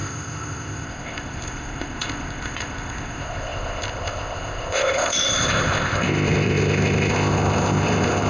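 A Honda GX small gas engine driving a fertilizer transfer pump is started with a sudden loud rattle and rising whirr about halfway through, then runs steadily for a couple of seconds before the sound cuts off. Before it, a low steady hum with a few clicks.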